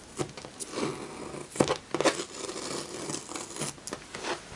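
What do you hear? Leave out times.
Tape being lifted with a craft knife and peeled off a painted canvas: papery rustling and tearing.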